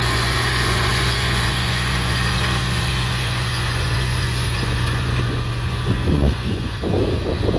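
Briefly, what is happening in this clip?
New Holland tractor's diesel engine running steadily while pulling a cultivator through dry soil, a constant low drone.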